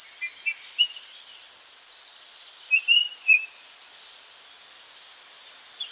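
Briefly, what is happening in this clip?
Meadow birds calling on a silent background.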